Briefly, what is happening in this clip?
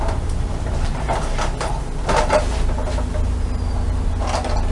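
Knocks and rattles from ratchet straps and their metal ratchet buckles being handled inside a truck's curtainsider trailer, over a steady low rumble.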